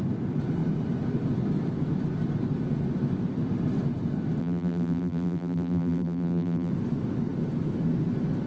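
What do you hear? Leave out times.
A Boeing 737-800's CFM56-7B jet engines and rushing air heard from inside the cabin: a steady, loud low rumble as the airliner rolls fast along the runway, with a faint high whine held throughout.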